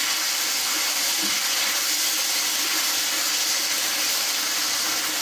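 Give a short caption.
Hot oil sizzling steadily in a karai (wok) as a ground spice paste is added and stirred in with a spatula: a continuous frying hiss.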